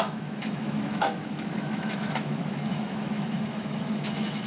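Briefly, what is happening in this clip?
Steel knocks and clanks as a heavy bulldozer corner tip (end bit) is handled and fitted against the blade's steel corner, over a steady machine hum.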